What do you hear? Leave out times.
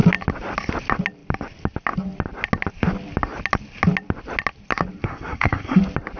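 A dragon boat crew paddling in time: paddle blades catching and splashing through the water again and again, with many sharp knocks and clacks among the strokes.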